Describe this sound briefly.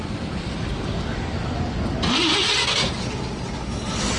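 A car engine idling with a steady low hum.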